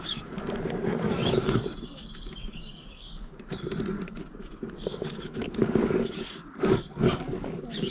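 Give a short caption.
Electric RC rock crawler working its way up rock: the motor and gears whine in short stop-and-go spurts while the tyres scrabble, click and knock on stone and loose grit.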